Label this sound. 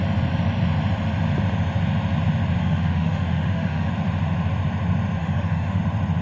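combine harvester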